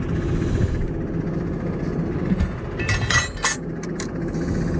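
Tractor engine idling steadily, with a short run of metallic clinks and knocks about two and a half seconds in.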